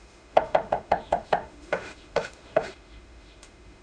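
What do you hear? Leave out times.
Cleaver chopping on a thick round wooden chopping block.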